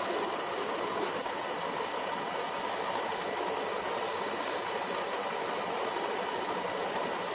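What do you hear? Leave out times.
Wood lathe running with a turning tool cutting a spinning wooden spindle: a steady machine whir, with the hiss of the cut coming and going.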